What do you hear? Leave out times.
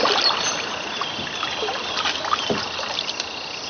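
Kayak paddle strokes in shallow river water.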